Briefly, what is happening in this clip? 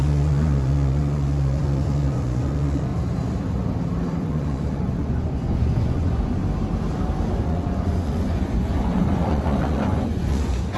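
WWII DUKW amphibious truck's GMC straight-six engine running under way.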